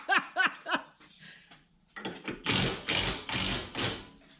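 A man laughs briefly. Then, from about two seconds in, an impact wrench (rattle gun) hammers loudly for about two seconds in several back-to-back bursts, tightening bolts.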